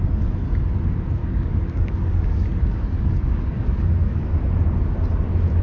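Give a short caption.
A steady low rumble of outdoor background noise with no distinct call standing out.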